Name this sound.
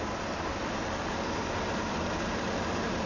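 bus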